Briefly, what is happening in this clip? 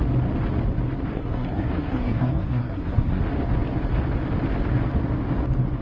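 Steady, heavy wind noise on the microphone of a bike-mounted camera during a fast road-bike descent, mostly a low rumble.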